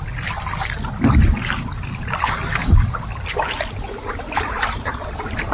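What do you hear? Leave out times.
Kayak paddle strokes in water: a carbon paddle's blades dipping and splashing one stroke after another, with water dripping off them, and a few low thumps among the strokes.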